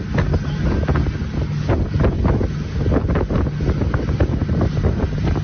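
Wind buffeting the microphone on a pontoon boat moving at speed, over water rushing and splashing against the hull in irregular slaps. A steady low hum from the boat's motor runs underneath.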